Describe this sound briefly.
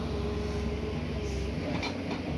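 Diesel engines of hydraulic excavators running steadily.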